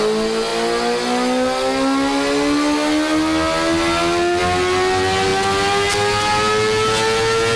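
Sport motorcycle engine running at full throttle on a rolling-road dyno during a power run, its pitch climbing slowly and steadily as the rear wheel spins up the roller, easing off right at the end.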